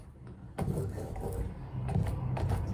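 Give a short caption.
A foam sponge dauber dabbed and rubbed over a paper art-journal page raised with texture paste.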